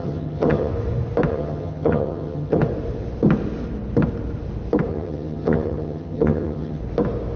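Slow, evenly paced footsteps on a wooden floor, about one step every three-quarters of a second, each with a short echoing ring.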